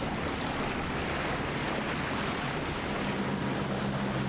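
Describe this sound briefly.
Steady low engine hum of passing ships over a constant rush of wind and water.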